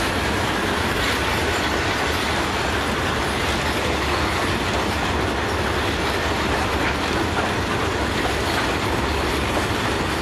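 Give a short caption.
Broad gauge grain hopper wagons rolling steadily past, a continuous rumble of steel wheels on the rails.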